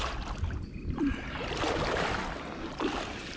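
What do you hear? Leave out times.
A large wels catfish thrashing at the surface on a hooked line, in irregular bursts of splashing water.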